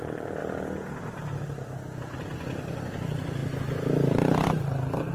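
Motorcycle engine running and drawing near, loudest about four seconds in, then easing off.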